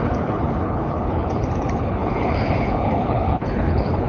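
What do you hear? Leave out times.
Steady low outdoor rumble with no distinct event, a few faint light ticks over it.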